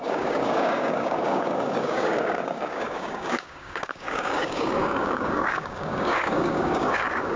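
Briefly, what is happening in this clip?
Skateboard wheels rolling on rough asphalt, a steady grinding rumble. A few sharp clacks of the board come through.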